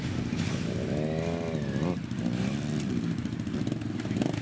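Several sport motorcycle engines idling together, warming up. One engine is revved up and back down, twice in quick succession.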